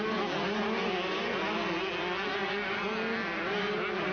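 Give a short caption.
Several 125cc two-stroke motocross bikes racing, their engines revving up and down over one another.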